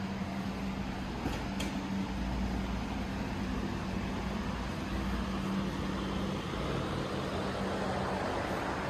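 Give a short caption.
Steady mechanical hum with a constant low tone under even noise.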